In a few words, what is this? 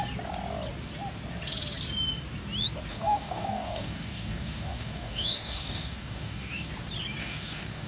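engine, birds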